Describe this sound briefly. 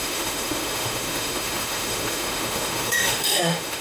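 Steady low sizzle of seafood and tomato sauce frying in a pan.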